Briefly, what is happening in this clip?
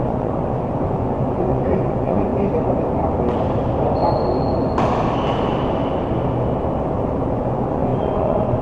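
Indoor badminton play.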